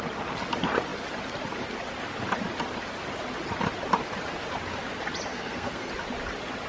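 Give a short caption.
Wire hardware cloth being pressed and folded over a plastic bucket by hand: scattered light clicks and taps of mesh against plastic over a steady hiss.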